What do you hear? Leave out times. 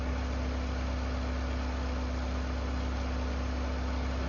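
Bucket truck's engine idling, a loud, steady low drone with a constant hum above it, keeping the aerial lift's boom hydraulics powered.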